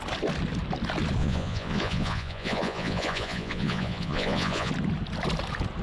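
Irregular splashing and sloshing in shallow water as a large hooked rainbow trout thrashes at the shore and is scooped into a rubber-basket landing net. Wind rumbles on the microphone underneath.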